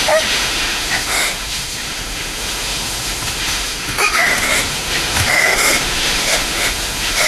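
Flames hissing and crackling, with sharp cracks that grow louder and more frequent from about four seconds in.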